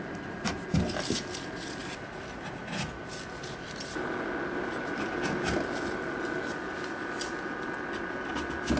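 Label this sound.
wooden skewers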